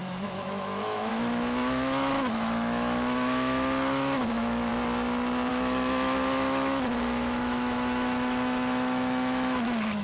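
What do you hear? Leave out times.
Onboard engine sound of an FIA Formula Two single-seater's turbocharged four-cylinder at racing speed.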